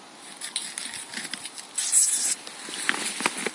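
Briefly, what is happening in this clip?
A dog sniffing hard with its nose pushed into a molehill, hunting the mole underground: several bursts of rapid sniffs.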